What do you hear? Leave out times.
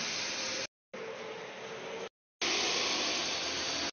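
Three-rail O-gauge model trains running on the layout.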